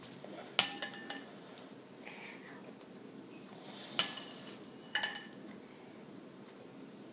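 A metal spoon clinking against a glass bowl of soup: a few short, faint clinks, the last a quick double.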